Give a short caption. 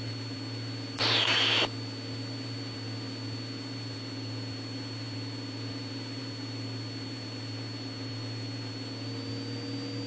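Steady low drone of the Cessna 206 Stationair's piston engine and propeller on approach, with a faint constant high whine.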